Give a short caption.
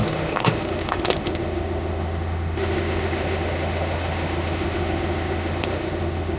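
A car engine idling close by while a tyre slowly rolls over and crushes small objects.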